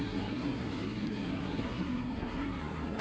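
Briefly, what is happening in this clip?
Briggs & Stratton LO206 single-cylinder four-stroke kart engine at race pace, heard on board.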